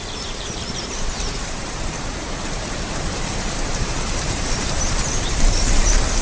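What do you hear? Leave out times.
Outdoor ambience: a steady rushing noise that fades in from near silence and slowly grows louder.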